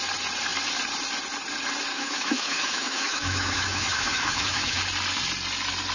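Fennel seeds and fresh green leaves sizzling in hot oil in a large metal pot: a loud, steady frying hiss.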